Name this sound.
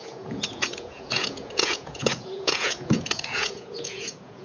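vegetable peeler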